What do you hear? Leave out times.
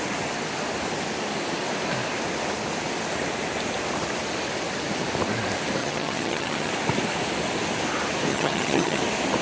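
Shallow mountain stream running over rocks.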